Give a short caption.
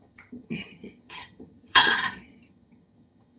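Close-up eating sounds: chewing and small mouth noises, with a spoon and fork clinking and scraping against a ceramic plate of fish in broth. One short, sharp noise.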